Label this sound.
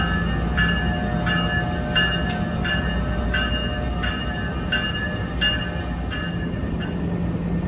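train bell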